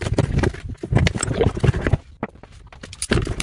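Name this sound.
plastic parts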